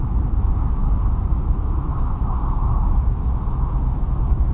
얼음에 갇힌 부두 pier stuck in the ice
This winter the entire surface of Chuncheon lake froze over substantially for several weeks.
강원도, 대한민국